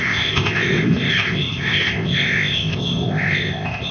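Steady background chirping: short, high chirps repeating in an even rhythm several times a second.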